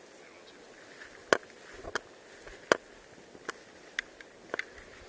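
A string of about eight sharp clicks and knocks at irregular intervals, the loudest near one and a half and three seconds in.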